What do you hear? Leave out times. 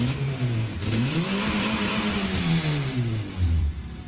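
Peugeot 106 Sport engine idling.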